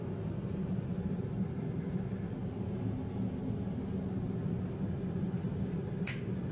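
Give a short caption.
Steady low hum of a running fan or motor in a small kitchen.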